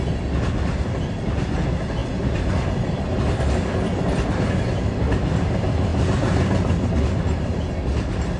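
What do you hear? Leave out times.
Norfolk Southern local freight train's cars rolling past, wheels clacking over the rail joints in a steady rhythm.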